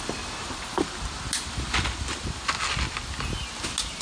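Gloved hands working the well pump's electrical wires and wire nuts at the well head, making a few sharp plastic clicks, two of them louder (about a second in and near the end), over a low rumble of handling noise.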